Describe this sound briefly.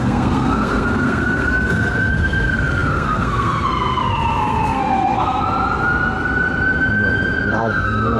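Ambulance siren over city traffic noise.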